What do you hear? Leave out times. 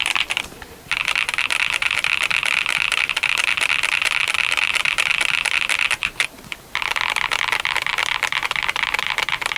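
Fast, continuous typing on a Monsgeek M2 mechanical keyboard with a polycarbonate plate, Domikey Deep Sea linear switches and Domikey Fading Cherry-profile keycaps.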